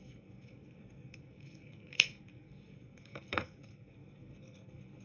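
Wire cutters snipping the stem of a craft flower: one sharp snip about one and a half seconds in, then a duller click a little over a second later.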